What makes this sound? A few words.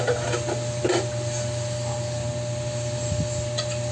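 tap water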